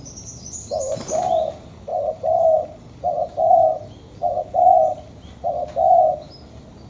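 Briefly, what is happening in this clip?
Spotted dove cooing.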